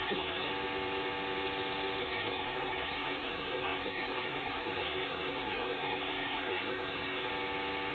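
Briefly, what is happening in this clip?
Steady electrical hum made of several constant tones.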